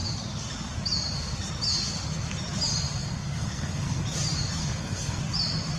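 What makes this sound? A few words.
bird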